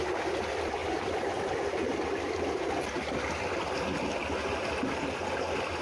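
Water poured from a plastic bottle into a small plastic toy tub, a steady faint trickle.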